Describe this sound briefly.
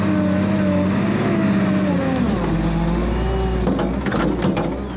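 Cat wheel loader's diesel engine labouring and revving up as the bucket is driven into a compost pile.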